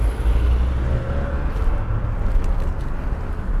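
Wind rumbling on the microphone over the hiss of bicycle tyres rolling on asphalt, heard from a handlebar-mounted camera while riding a road bike.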